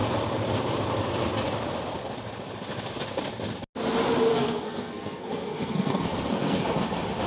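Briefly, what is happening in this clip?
A passenger train running at speed, heard from an open coach door: a steady, loud rumble and clatter of wheels on rails.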